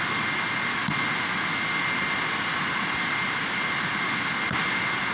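Two sharp computer-mouse clicks, about half a second in and again near the end, over a steady hiss with a faint high whine.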